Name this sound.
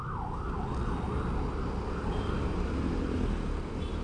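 siren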